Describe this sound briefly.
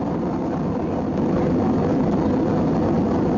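Airbus A320 cabin noise at a window seat. First the jet engines idle on the ground: a steady hum with a few held tones.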